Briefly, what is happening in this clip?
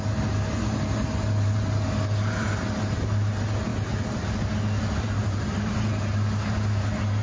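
Passenger boat's engine running steadily under way, a constant low drone, with water rushing past the hull.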